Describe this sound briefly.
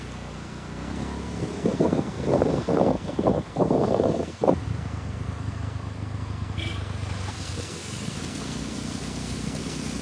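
A vehicle's engine running as it drives.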